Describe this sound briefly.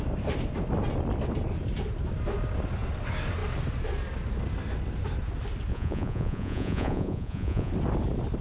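Tractor engine running steadily with a low rumble, with scattered knocks and rattles throughout.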